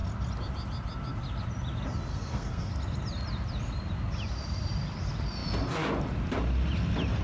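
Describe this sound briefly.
Pond-side ambience: a steady low rumble.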